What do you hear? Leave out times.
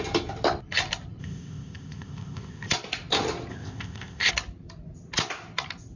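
LG4 spring-powered foam-dart toy pistol being cocked and fired over and over, each shot a sharp plastic snap, about fifteen in all, some in quick pairs. Lightweight plastic cups knocked off the stack clatter and roll on concrete.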